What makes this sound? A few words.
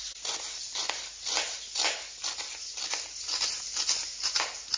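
knife chopping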